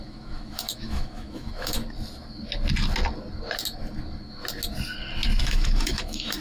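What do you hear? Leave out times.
Computer keyboard typing and mouse clicks: short sharp keystrokes at irregular spacing as numeric values are entered.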